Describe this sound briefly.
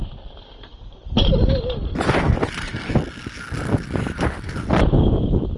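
Stunt scooter wheels rolling over a concrete skatepark surface, with irregular clacks and knocks as the deck and wheels hit the ground. The sound changes abruptly several times.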